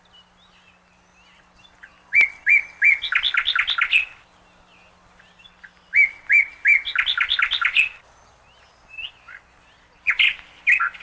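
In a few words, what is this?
bird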